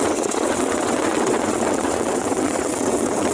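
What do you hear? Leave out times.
Steady noise of a vehicle moving along a road, engine and road noise mixed with wind on the microphone.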